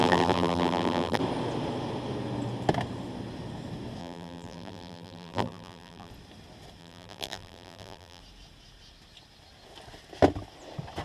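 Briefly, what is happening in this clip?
Yamaha YXZ1000's three-cylinder engine switched off.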